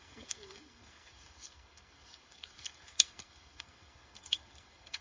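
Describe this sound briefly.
Hand pruning shears snipping through thorny stems in scattered sharp clicks, with short stretches of brush rustling.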